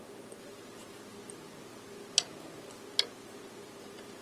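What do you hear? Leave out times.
Wooden knitting needles clicking together as stitches are knitted.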